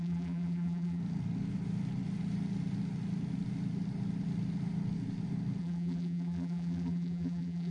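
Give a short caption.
Drag boat's exposed, carbureted V8 inboard engine running at a steady cruise, loud and even with no change in pitch, mixed with wind and water rush. The engine is being run easy because it is still in its break-in period.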